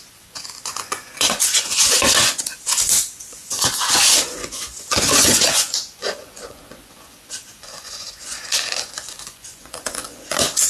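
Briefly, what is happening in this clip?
Scissors snipping through paper, trimming the edge of glued-on patterned paper.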